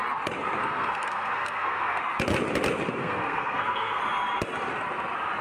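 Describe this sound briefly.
Fireworks packed in a burning Ravana effigy going off: a steady dense din broken by sharp bangs.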